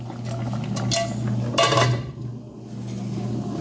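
Aluminium pressure-cooker lid being set onto a pot, clattering against the metal rim twice, about a second in and more loudly about two seconds in, over the steady low rumble of the soup boiling.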